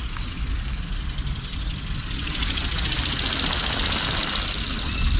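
Remote-control flapping-wing toy bird (ornithopter) in flight, its small electric motor and beating wings a faint whirr, with wind rumbling on the microphone.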